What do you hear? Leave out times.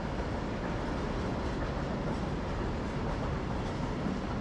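Freight train rolling past close by: a loud, steady rumble and rattle of wagon wheels on the rails.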